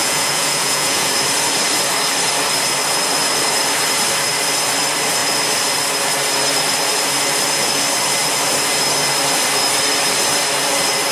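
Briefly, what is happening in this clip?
F/A-18 Super Hornet jet engines running steadily: a loud, constant rushing noise with a thin high whine over it that neither rises nor falls.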